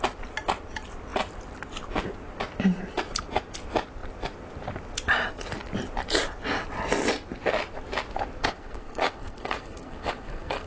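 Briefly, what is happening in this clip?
Close-miked mukbang eating of enoki mushrooms in chili oil: wet chewing and smacking clicks.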